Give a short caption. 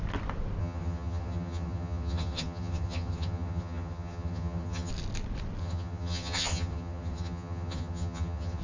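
Small cardboard and paper jewellery packaging being handled and opened by hand: irregular rustling and crackling with several sharp snaps.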